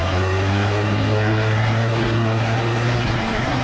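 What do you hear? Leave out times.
Crawler bulldozer's diesel engine running steadily at working revs while dozing clay.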